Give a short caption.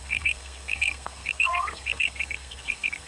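Quail calling: many short, high chirps overlapping, with several bursts of denser, harsher calls, over a faint low hum.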